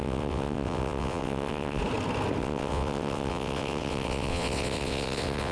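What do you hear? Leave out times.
Grumman F8F Bearcat's radial piston engine and propeller running steadily.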